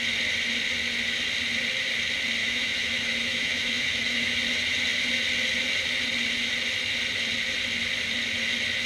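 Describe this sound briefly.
Steady rush of airflow over a hang glider's wing-mounted camera in flight.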